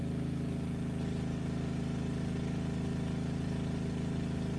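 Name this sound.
lawn mower engine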